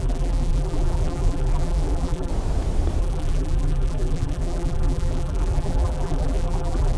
Rue de l'Arnière, Orgerus, France - winter mood
At that time the fields and trees are naked we are in an acoustic free field, the sound can be heard from far away.